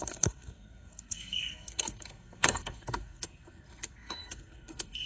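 Scattered sharp clicks and knocks of hands working the controls inside a car's cabin, with a few faint bird chirps from outside near the start and the end.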